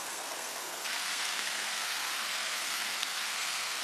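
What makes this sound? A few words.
stream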